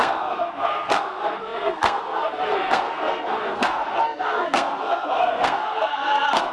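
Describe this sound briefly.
Large crowd of men performing matam, beating their bare chests with their hands in unison.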